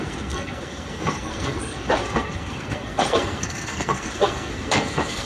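Indian Railways passenger coaches rolling past on the track: a steady rumble broken by about eight irregular, sharp clacks from the wheels on the rails.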